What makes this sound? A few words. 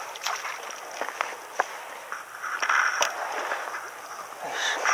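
fish splashing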